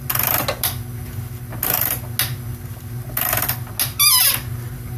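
Headlight aim adjustment screw on a 1995 Honda Civic being turned counterclockwise with a hand tool: three short scraping, squeaky bursts about every second and a half, each ending in a click, with a falling squeak about four seconds in, over a steady low hum.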